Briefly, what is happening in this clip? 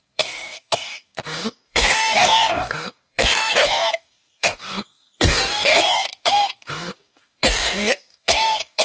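A man's exaggerated comic coughing fit.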